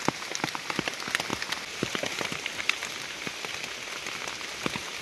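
Rain falling on forest leaves and leaf litter: a steady patter with many separate drops ticking sharply. It cuts out to silence for about half a second near the end.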